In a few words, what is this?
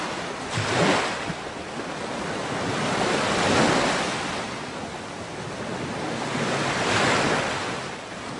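waves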